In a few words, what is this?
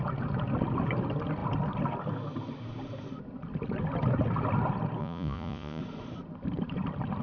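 scuba breathing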